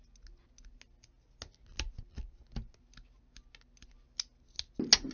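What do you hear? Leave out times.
Side-cutting hobby nippers snipping plastic model-kit parts off their sprues.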